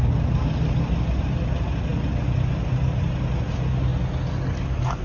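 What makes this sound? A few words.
vehicle engine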